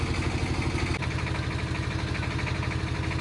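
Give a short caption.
Boat engine running steadily with a fast, even chugging pulse.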